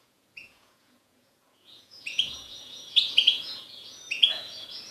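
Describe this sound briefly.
European goldfinch singing. A short twitter and a few single notes come first.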